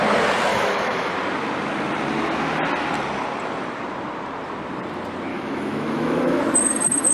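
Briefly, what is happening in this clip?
Sports cars driving past in city traffic, their engine and tyre noise swelling and fading.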